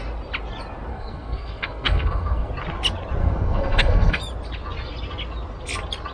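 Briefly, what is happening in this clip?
Small songbirds chirping and twittering in short high calls.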